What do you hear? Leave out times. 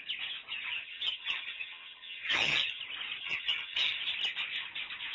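A flock of budgerigars chattering and chirping without pause, a loud, dense mass of calls.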